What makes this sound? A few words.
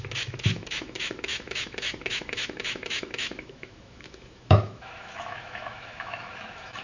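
spray bottle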